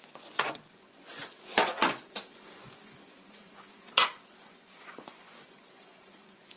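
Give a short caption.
Ceramic plates clinking and knocking as they are picked up, moved and set down on a hard tabletop, in a handful of separate sharp clinks.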